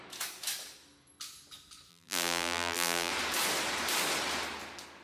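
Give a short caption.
Blackwater Sentry 12 12-gauge shotgun firing in an indoor range.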